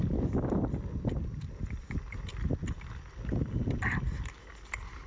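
Close-up eating sounds: a man chewing a mouthful of seafood and rice, with chopsticks clicking and scraping against a metal rice bowl as he shovels rice in.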